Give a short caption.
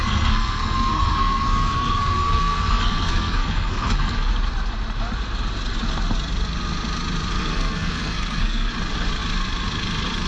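Kart engine on track.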